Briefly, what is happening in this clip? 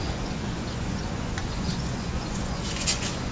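Steady low outdoor rumble with scattered faint high chirps and a few short rustling clicks.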